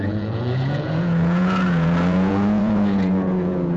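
Slalom competition car's engine revving hard under acceleration, rising in pitch about a second in, held high, then dropping near the end, with tyre squeal as the car slides around the cones.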